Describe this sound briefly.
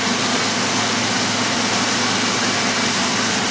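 Fire engines running steadily to pump water to the ladder and hose streams: a constant engine drone under a steady rushing noise.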